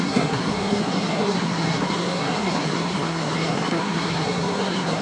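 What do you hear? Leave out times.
Circular sawmill machinery running steadily with no log in the cut: the big head saw blade spinning and its drive and conveyor humming.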